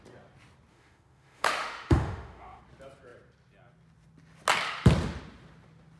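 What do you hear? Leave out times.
Baseball bat striking balls in a batting cage.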